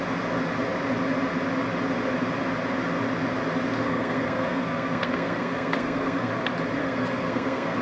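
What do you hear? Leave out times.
Glass electric kettle heating water: a steady hiss and rumble as small bubbles form on the heating plate, short of a full boil.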